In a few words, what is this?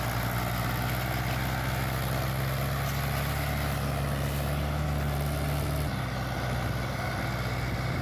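tractor engine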